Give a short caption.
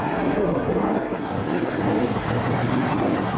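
Intercity coach bus engine running steadily as the bus pulls out slowly and drives past and away.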